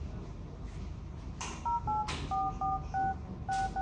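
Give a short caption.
Nokia X phone dialer playing keypad touch tones as digits are tapped in.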